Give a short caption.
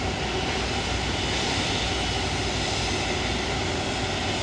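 Boeing 737 MAX 8's CFM LEAP-1B jet engines running steadily on the ground: a continuous rushing hum with a high whine, heard through the aircraft cabin.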